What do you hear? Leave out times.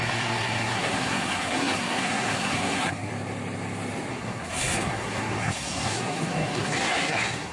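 Diesel engine of a 2008 Ashok Leyland Tusker Super 2214 cargo truck idling with a steady low hum.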